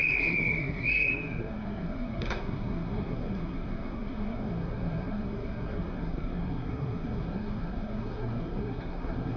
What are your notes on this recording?
At the villages terminal station. A train arrives. The sounds of the train guards whistle, the beep signal as the doors close and the departure of the regional train parallel to a man talking to his dog. Kautenbach, Bahnhof, Zugabfahrt, Am Bahnhof des Dorfes. Ein Zug fährt ein. Das Geräusch der Pfeife des Zugschaffners, das Tut-Signal, wenn die Türen schließen und die Abfahrt des Regionalzuges. Gleichzeitig redet ein Mann mit seinem Hund. Kautenbach, gare, départ d'un train, À la gare du village. Un train entre en gare. Les bruits du contrôleur qui siffle, le signal sonore lorsque les portes se referment et le départ du train en parallèle avec un homme qui s’adresse à son chien. Project - Klangraum Our - topographic field recordings, sound objects and social ambiences